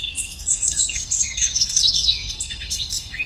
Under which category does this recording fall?
Soundscapes > Nature